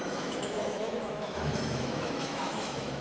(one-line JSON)
{"title": "Dehrn, public hall, after funeral feast - after funeral feast, women collecting dishes", "date": "2008-08-06 16:35:00", "description": "wed 06.08.2008, 16:35\nafter funeral feast in the public hall, women cleaning up, collecting dishes", "latitude": "50.42", "longitude": "8.10", "altitude": "113", "timezone": "Europe/Berlin"}